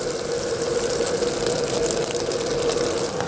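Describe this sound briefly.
Egg fried rice sizzling as it is stir-fried in a wok, with a few sharp metal clinks of the utensil against the pan.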